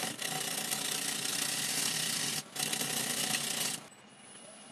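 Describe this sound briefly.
Turning gouge cutting into a large spinning monkey puzzle log on a wood lathe, roughing the blank down.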